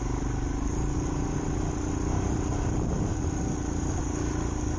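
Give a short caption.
Royal Enfield motorcycle engine running steadily at low speed on a rough dirt trail.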